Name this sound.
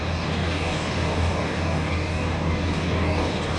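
diesel engine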